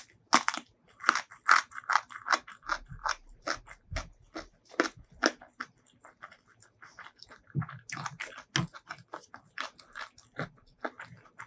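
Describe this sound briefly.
Close-miked eating of rice and spicy shrimp salad with raw greens: steady chewing with many irregular crisp crunches and wet mouth clicks.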